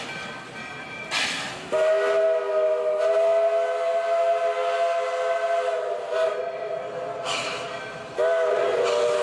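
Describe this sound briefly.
Locomotive chime whistle blowing long blasts, several notes sounding together in a steady chord.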